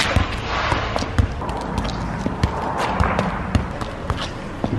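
A football being juggled and kicked: a series of irregular dull thuds as the ball strikes the foot and bounces on stone paving, about one every half second to second, over a steady hiss.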